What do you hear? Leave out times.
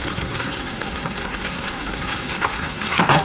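Crumbed pumpkin rolls sizzling and crackling in the hot oil of a commercial deep fryer, over a steady low hum.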